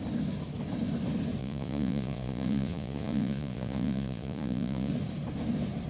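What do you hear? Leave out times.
A freight train rolling past at speed: a steady, loud rumble of wagon wheels on the rails with a regular clickety-clack from the bogies.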